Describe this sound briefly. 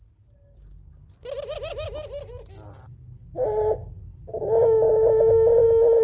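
Puter pelung dove (a Barbary ringneck dove bred for long calls) giving its long 'crying' call.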